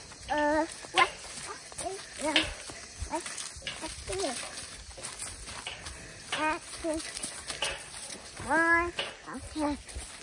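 Several short wordless voice sounds, each bending in pitch, the longest and loudest a rising call near the end, over the crunch and snap of footsteps walking through dry leaf litter.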